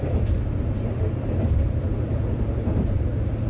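KiHa 47 diesel railcar running between stations: a steady low drone of the diesel engine mixed with wheel-on-rail rumble, with a few faint clicks.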